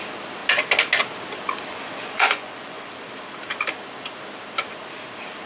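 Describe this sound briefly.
Key presses on a Commodore 64 keyboard, typed in short irregular bursts of a few keys.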